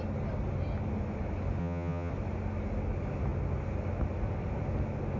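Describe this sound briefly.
A ferry's engine runs with a steady low hum under the rush of wind and water as the boat moves across open harbour water, with wind buffeting the microphone.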